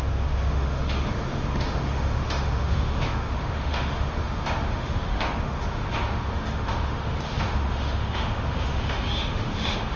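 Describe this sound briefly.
Steady low outdoor rumble that swells and eases, with faint short chirps and ticks scattered through it.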